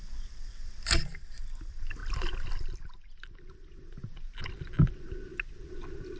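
Water splashing and sloshing in a stream. About half a second in there is one very sharp snap, and another knock comes about four and a half seconds in.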